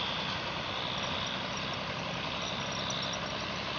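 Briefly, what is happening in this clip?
REO M35A2 2½-ton truck's turbocharged multifuel six-cylinder engine running under load as the truck drives and tows.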